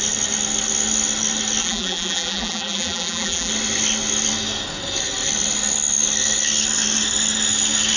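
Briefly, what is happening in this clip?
Pegas bandsaw/scroll saw with a number 9 blade running steadily.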